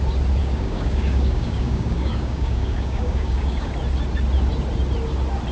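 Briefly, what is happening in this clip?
Outdoor ambience of a steady low rumble with small birds chirping.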